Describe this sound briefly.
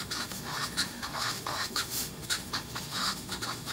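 Felt-tip marker writing on paper: a faint, quick, uneven run of short pen strokes as a word is handwritten.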